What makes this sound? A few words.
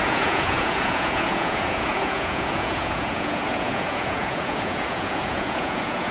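stream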